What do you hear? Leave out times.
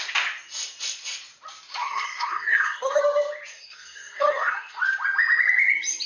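White-rumped shama (murai batu) singing.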